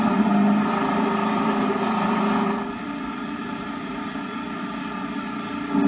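IndyCar engines idling steadily on the starting grid, a steady hum with a drop in level about halfway through, heard through a television speaker.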